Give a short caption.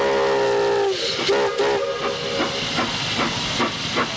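Baldwin narrow-gauge steam locomotive of the Walt Disney World Railroad chuffing in an even rhythm with a hiss of steam.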